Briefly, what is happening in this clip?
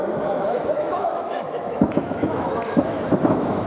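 Crowd voices talking and shouting in a gym hall.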